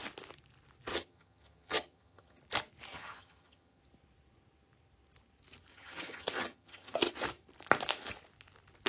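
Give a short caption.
Hands kneading and stretching soft glossy slime, making runs of sharp sticky clicks, crackles and pops, with two short pauses between handfuls.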